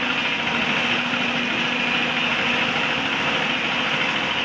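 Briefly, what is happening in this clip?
Hyundai 220-9S crawler excavator's diesel engine running steadily while the machine swings and digs with its bucket.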